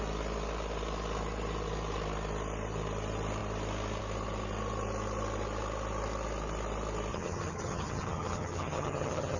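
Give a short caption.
Diesel tractor engines running steadily under heavy load, a Farmtrac 60 towing a Kubota MU5501 and its loaded trolley.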